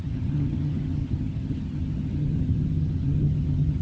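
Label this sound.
wind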